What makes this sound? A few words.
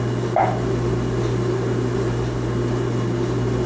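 cooking utensil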